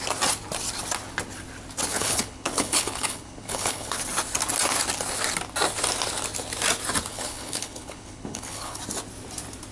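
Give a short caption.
Aluminium foil crinkling and rustling as it is handled, in many irregular crackles.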